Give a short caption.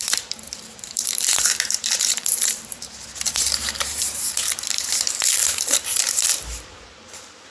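Foil wrapper of a Panini Brilliance basketball card pack being torn open and crinkled.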